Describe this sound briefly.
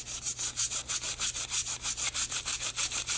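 A toothbrush scrubbing carbon and lead fouling off a small metal suppressor part in quick, even back-and-forth strokes.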